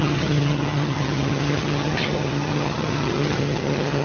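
Busy market-street noise: a steady low hum of motorcycle engines running close by, over a general bustle of traffic and people.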